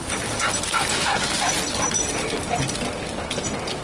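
Small dogs at play giving a run of short, high yips and whines, most of them in the first two seconds.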